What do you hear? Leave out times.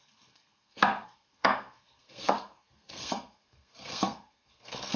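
Kitchen knife chopping a red Tropea onion on a wooden cutting board.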